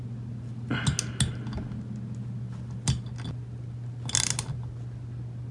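Small hand ratchet with a 3 mm Allen bit snugging exhaust studs down into an aluminium cylinder head. Short ratcheting bursts and clicks come about a second in, once near three seconds, and again about four and a half seconds in.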